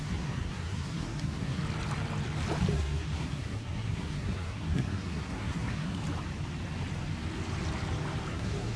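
Small lake waves lapping on a pebbly shore, a steady wash, with wind rumbling low on the microphone.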